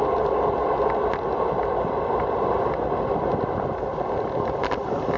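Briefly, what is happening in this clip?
Wind rushing over a bicycle-mounted camera's microphone, mixed with road noise, during a fast descent.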